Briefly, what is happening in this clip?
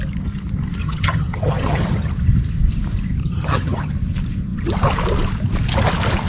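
Shallow pond water splashing and trickling in irregular bursts as a slatted cage fish trap is lifted out and a person wades through the water.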